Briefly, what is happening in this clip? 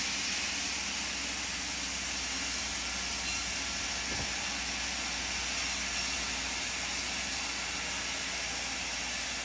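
Large sawmill band saw running and cutting through timber as logs and slabs are fed into the blade, a steady loud noise without breaks.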